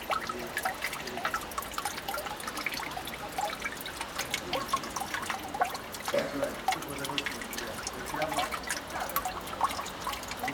Milano, Italy - rain collected in the hole
rain in a quiet street collected in a manhole
10 November 2012